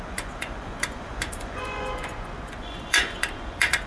Brussel, Belgium - Brussels street
Water falling into a gutter, and cars driving on the cobblestones.
25 August 2018